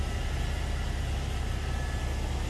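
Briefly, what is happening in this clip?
Helicopter in flight heard from inside the cabin: a loud, steady drone of engine and rotor, with a thin high whine running through it.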